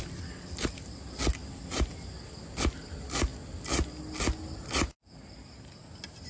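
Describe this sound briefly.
A cleaver chopping soup celery (Chinese celery) on a chopping board.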